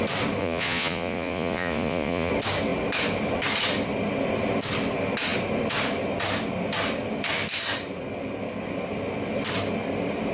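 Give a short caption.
Hand hammer striking a red-hot steel bar on a steel anvil, bending it into a right-angle L over the anvil's edge.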